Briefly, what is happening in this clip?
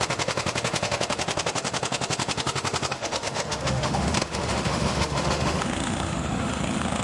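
Antique John Deere two-cylinder tractor engine popping in a fast, even beat as it pulls a stone boat under load.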